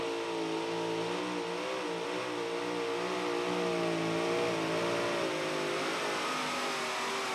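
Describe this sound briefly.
Modified pulling tractor with several supercharged automotive engines running hard under load as it drags the sled.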